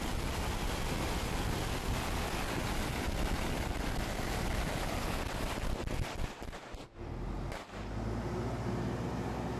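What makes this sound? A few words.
firecrackers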